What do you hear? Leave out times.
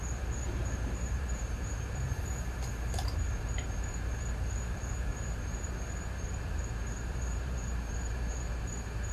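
A steady, high-pitched insect trill, finely pulsing, over a low steady hum.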